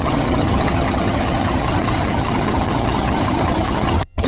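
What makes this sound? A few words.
truck engine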